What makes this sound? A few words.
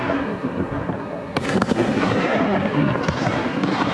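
fireworks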